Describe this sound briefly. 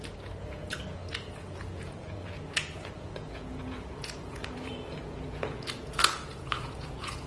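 Close-miked chewing and biting of a hand-eaten meal of chili chicken feet and rice, with sharp wet mouth clicks and smacks scattered irregularly through.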